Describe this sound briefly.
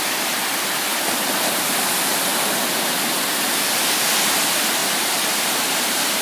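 Ocean surf: low waves breaking and washing up the sand in a steady rush, swelling a little louder now and then.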